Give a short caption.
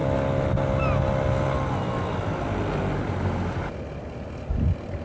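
A passing engine hums steadily.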